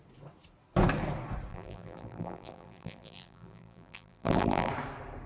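Two fireworks shells bursting, each a sharp bang followed by a long echoing decay, about three and a half seconds apart, with scattered crackles between them.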